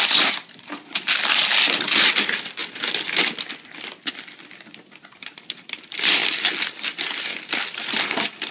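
Christmas wrapping paper being torn and crumpled by hand as a present is unwrapped, in several spells of ripping and rustling with short pauses between.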